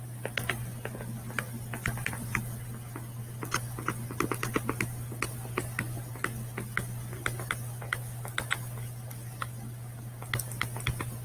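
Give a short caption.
Irregular light clicks and taps of a stylus on a tablet screen while handwriting words, over a faint steady low hum.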